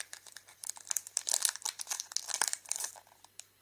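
Foil-lined plastic wrapper of a glazed curd snack bar crinkling and crackling as fingers peel it open: a dense run of crackles for about three seconds, then it stops.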